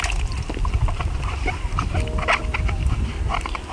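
Water trickling from a kettle spout over hands rubbing fruit and splashing into a metal basin, with many small splashes and a low rumble underneath. A short pitched call sounds about two seconds in.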